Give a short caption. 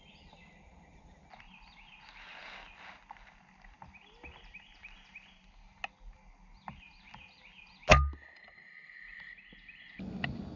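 Birds chirping over a quiet outdoor background.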